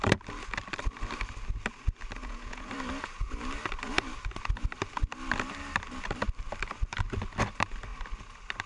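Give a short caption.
Dirt bike engine revving up and down as it rides a muddy, rutted woods trail, with many sharp knocks and rattles from the bike bouncing over roots and ruts.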